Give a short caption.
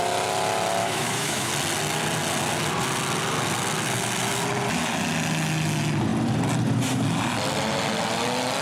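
Several demolition derby cars' engines revving at once, their pitches rising and falling over one another, with the occasional knock of cars colliding.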